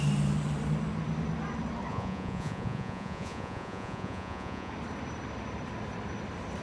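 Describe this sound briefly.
2018/19 New Flyer Xcelsior XD40 diesel bus idling at a stop.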